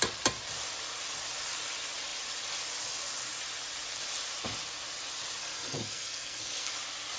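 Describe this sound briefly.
Ground beef and onions sizzling as they fry in a pan, stirred with a silicone spatula.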